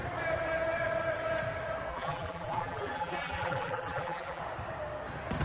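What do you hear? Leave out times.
Indoor volleyball rally in a large gym hall, echoing: players calling and shouting, with sharp smacks of hands on the ball and short high squeaks of shoes on the hardwood floor.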